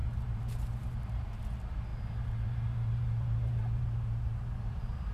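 A steady low mechanical hum, like a running motor, with a few faint ticks over it.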